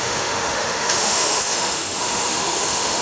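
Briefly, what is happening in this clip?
TIG welding arc on a stainless-steel sheet-metal box, giving a steady hiss over a faint electrical hum.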